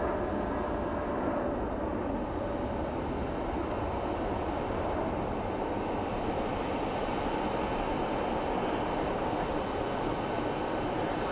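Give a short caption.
Boeing 787-9 Dreamliner's Rolls-Royce Trent 1000 jet engines at takeoff thrust as the airliner departs and climbs away.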